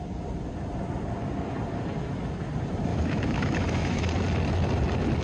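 Automatic car wash heard from inside the car: water spray and spinning brushes sweeping over the windshield and body, a steady rumbling wash that grows louder about halfway through.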